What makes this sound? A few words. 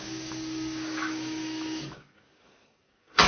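starter motor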